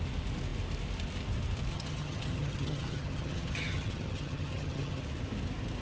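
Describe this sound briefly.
Steady road noise inside a moving SUV's cabin at highway speed in the rain: tyres on wet pavement and rain on the body, over a low rumble.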